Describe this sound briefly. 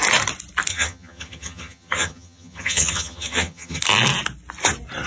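Slime being squeezed and pressed into a small plastic cup by gloved fingers, making irregular wet crackles and pops.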